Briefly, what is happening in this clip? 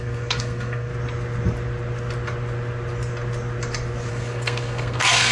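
Cordless impact wrench running wheel lug bolts in, in three bursts.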